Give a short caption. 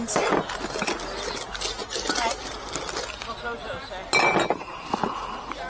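Small hard objects clinking and knocking together as items are handled at a stall table.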